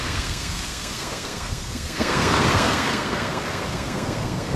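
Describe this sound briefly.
Atlantic surf: small waves breaking and washing up over wet sand at the water's edge.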